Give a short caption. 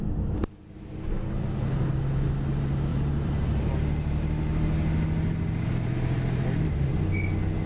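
Inside a LiAZ-6213.22 articulated city bus under way: the diesel engine's steady low drone with road and body noise, its pitch shifting a few times as the bus speeds up and slows.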